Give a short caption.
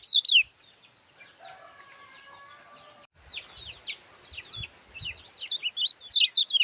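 Common iora (kecial kuning) singing.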